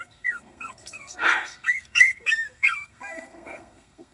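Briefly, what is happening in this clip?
Three-week-old puppies squeaking and yipping in quick succession while tussling: a string of short, high-pitched cries that bend up and down.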